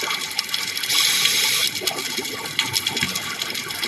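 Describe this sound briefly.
Scuba diver breathing through a regulator underwater.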